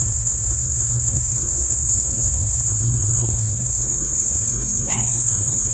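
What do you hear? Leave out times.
Steady high-pitched chorus of insects, unbroken throughout.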